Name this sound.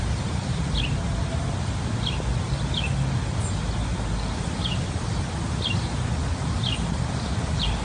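bird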